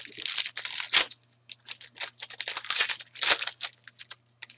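Foil trading-card pack being torn open and its wrapper crinkled in the hands: a run of crackling rustles with a couple of sharper crackles, about a second in and about three and a half seconds in.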